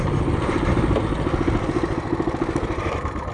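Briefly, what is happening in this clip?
Coleman CT200U-EX mini bike's small single-cylinder four-stroke engine running at low speed under light throttle.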